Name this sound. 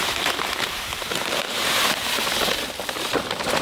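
pouring granules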